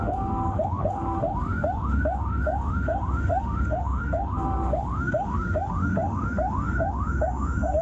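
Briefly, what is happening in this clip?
Ambulance siren on a fast yelp, heard from inside the ambulance over its engine and road noise.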